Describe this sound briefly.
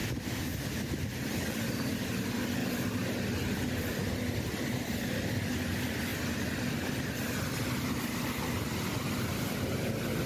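Heavy rain and traffic on a wet city street: a steady, loud rush of rain with the low rumble of engines and tyres on the wet road beneath it.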